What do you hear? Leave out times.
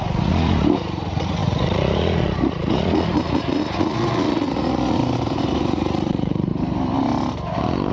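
Motorcycle engine running while being ridden, its revs rising and falling.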